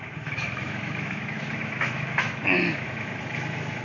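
Farm tractor engine idling steadily. About two seconds in come a couple of short knocks, then a brief higher-pitched sound.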